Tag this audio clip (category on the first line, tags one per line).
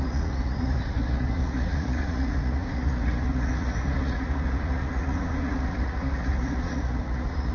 Soundscapes > Nature
sound-installation
natural-soundscape